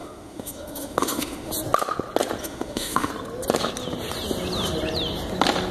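Pickleball rally: sharp pops of solid paddles striking the hollow plastic ball and the ball bouncing on the hard court, about seven hits at uneven intervals.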